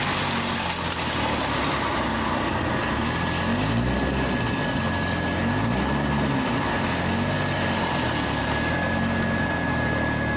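Jeep Wrangler engine running at low trail speed in low gear, revs rising and falling a few times, under a steady hiss. A thin steady whine comes in about three seconds in.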